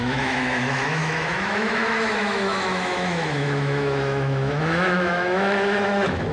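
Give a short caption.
World Rally car's turbocharged engine revving up and down through the gears, its pitch rising and falling several times, over the steady hiss of rain.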